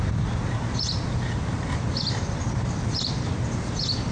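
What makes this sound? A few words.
bird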